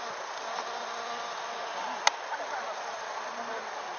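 A flying insect buzzing around flowering hydrangeas over a steady outdoor background, with one sharp click a little over two seconds in.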